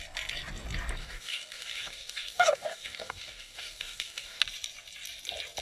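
Muffled underwater sound picked up through a GoPro's housing: scattered small clicks and crackles, a low rumble in the first second or so, and a brief squeaky glide about two and a half seconds in.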